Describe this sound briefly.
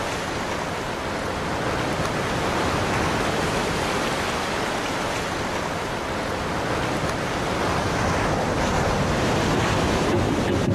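Ocean surf washing steadily.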